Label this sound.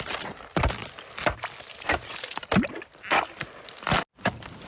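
chopping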